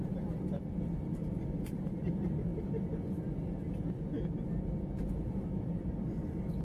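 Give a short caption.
Steady low drone in the cabin of an Airbus A320 taxiing after landing, with passengers' voices murmuring indistinctly over it.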